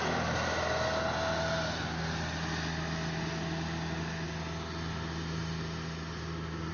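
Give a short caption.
Elgin Pelican mechanical street sweeper running past at close range with its gutter broom sweeping the curb: a steady engine hum under a loud brushing rush.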